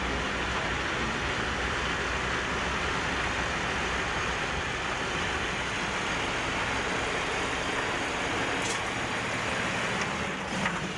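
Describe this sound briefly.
Heavy military vehicle engines running steadily at close range.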